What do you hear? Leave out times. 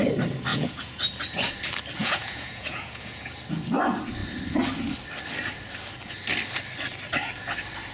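Staffordshire bull terriers vocalising in short irregular bursts while running the agility course, with scattered knocks and rustles from their movement.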